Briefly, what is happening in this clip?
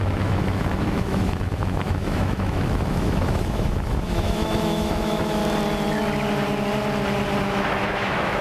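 DJI Phantom 2 quadcopter's motors and propellers buzzing, heard close up from the onboard GoPro, with wind noise on the microphone. The pitch of the motor whine shifts several times as the throttle changes.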